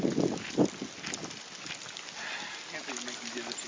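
Men's voices: laughter and talk trailing off in the first second, then a faint voice with a wavering pitch near the end. Light footsteps on pavement run under it.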